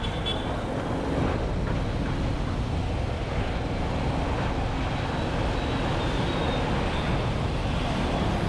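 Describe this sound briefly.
Motorcycle riding along a road: its engine running under steady wind rush on the microphone, the noise heavy in the low end and continuous.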